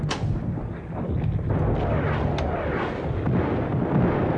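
Bombardment: several whistles falling in pitch as munitions come down, a few sharp cracks of blasts, over a steady low rumble of explosions.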